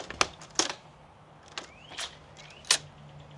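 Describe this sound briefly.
Louvered flaps of exterior wall vent hoods clacking against their frames.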